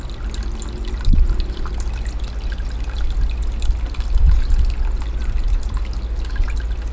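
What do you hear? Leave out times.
Thin stream of water falling from a bamboo spout into a shallow pond, trickling and splashing steadily.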